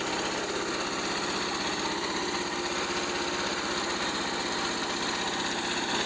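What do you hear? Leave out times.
Frontier OS27 band sawmill's small engine running steadily, not cutting, with an even pulsing beat and a steady hum.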